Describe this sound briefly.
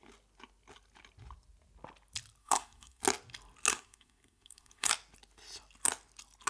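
Close-miked crunching and chewing of thin crispy fried strands.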